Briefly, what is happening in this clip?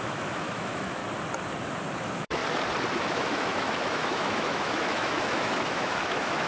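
Steady rush of flowing water, an even hiss without tones, broken by two abrupt cuts.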